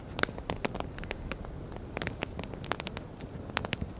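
Small campfire of sticks crackling with irregular sharp pops, over a soft rustle of cedar inner bark being pulled apart by hand.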